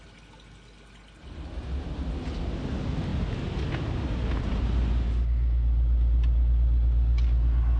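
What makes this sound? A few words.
car engine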